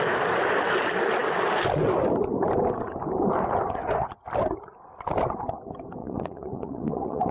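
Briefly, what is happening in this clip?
Whitewater rapids rushing, heard at the water's surface.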